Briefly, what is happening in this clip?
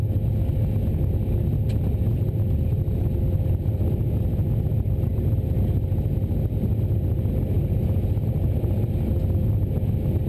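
A train running at steady speed, heard from on board: an even low rumble with a faint steady hum above it, unchanging throughout.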